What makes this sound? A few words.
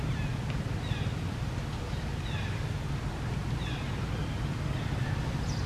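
animal calls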